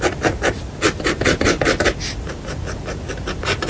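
Fine-tipped ink pen scratching quick short strokes and squiggles on paper, about five strokes a second, faint, with a brief pause about halfway through before the strokes resume.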